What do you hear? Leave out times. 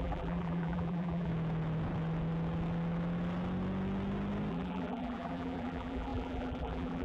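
Honda CBR1000RR inline-four engine at speed on track, under a heavy rush of wind on the onboard microphone. The engine note climbs and falls with the throttle and jumps suddenly at gear changes.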